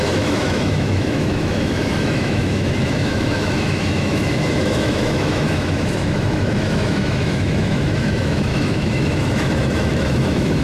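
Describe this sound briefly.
Eastbound Norfolk Southern intermodal freight train's cars rolling past steadily and loudly, with faint high steady tones on top.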